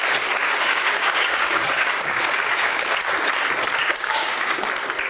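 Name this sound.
audience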